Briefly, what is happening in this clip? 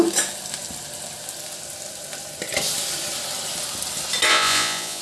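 Onions frying and sizzling in a stainless steel pressure cooker.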